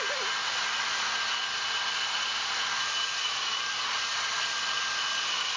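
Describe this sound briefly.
Handheld hair dryer running steadily: a loud, even rushing hiss with a steady high whine in it.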